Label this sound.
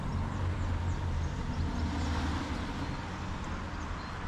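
road vehicle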